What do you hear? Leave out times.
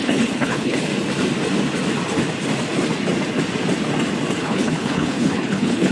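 Freight train boxcars rolling past at close range, a steady rumble with wheels clattering over the rail joints.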